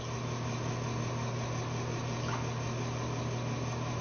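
Steady low hum with an even hiss under it: the background noise of the room in a pause between sentences.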